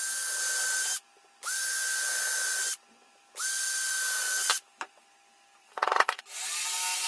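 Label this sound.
drill and jigsaw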